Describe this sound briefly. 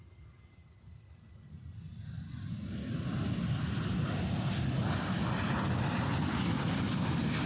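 Jet airliner's engines: a faint whine falling in pitch.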